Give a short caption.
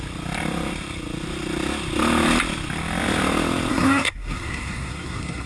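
Dirt bike engine running as it rides a trail, throttle rising and falling, with several sharp knocks and bursts of brush scraping against the bike and rider.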